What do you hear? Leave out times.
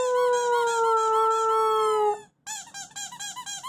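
Young wolfdog puppy howling.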